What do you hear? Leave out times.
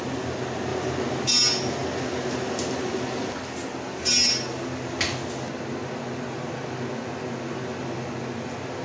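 Elevator car running between floors.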